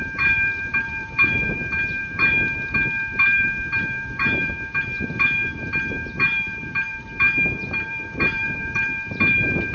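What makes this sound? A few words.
crossing bell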